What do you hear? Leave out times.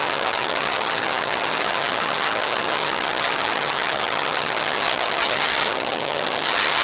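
Steady rushing noise of airflow over a wing-mounted camera in flight, swelling briefly a few times, with no clear engine tone.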